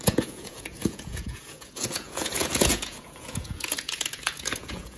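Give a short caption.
Crumpled brown kraft paper packing liner crinkling and rustling as it is handled and lifted, with irregular sharp crackles.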